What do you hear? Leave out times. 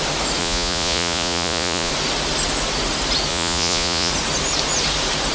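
Steady outdoor background noise with a low hum underneath.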